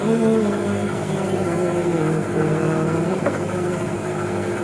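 Boat engine running steadily, its pitch shifting slightly a few times.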